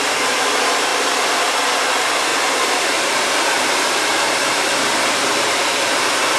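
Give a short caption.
A steady, unbroken rushing hiss at an even level.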